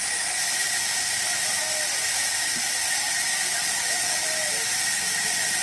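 A steady, even hiss with a faint constant high tone running through it.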